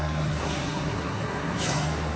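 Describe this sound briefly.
A vehicle engine running steadily, a low rumble.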